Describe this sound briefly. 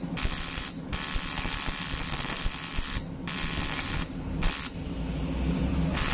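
Electric arc welding on an aluminium 6061 bicycle frame: a hissing, crackling buzz over a steady hum.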